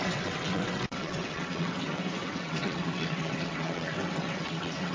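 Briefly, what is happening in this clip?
Bath tap running: a steady stream of water pouring into a partly filled bathtub of foamy water.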